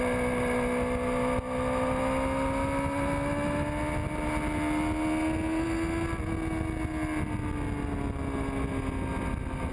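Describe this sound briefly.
1999 Kawasaki ZX-6R's 600 cc inline-four engine running hard at high revs.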